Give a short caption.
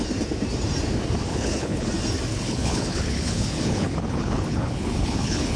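Norfolk Southern double-stack intermodal freight train's container-laden well cars rolling past, steel wheels clattering on the rails in a steady rumble.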